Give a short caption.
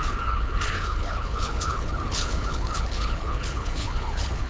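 A flock of birds calling continuously in a steady, high chatter, with scattered short scratchy sounds over a low rumble.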